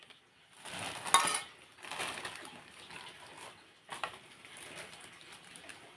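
A metal spoon scraping and clinking against a stainless-steel pot of sauce as it is spooned into small plastic bags. There are a few short bouts of handling, the sharpest clink about a second in.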